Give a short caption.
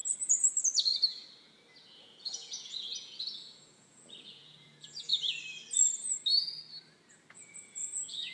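Birdsong: several birds singing and chirping in quick, high, sliding phrases, one after another.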